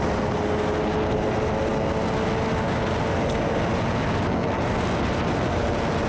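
Steady wind rush on a helmet-mounted camera's microphone while riding a motor scooter at cruising speed, over the even drone of its engine.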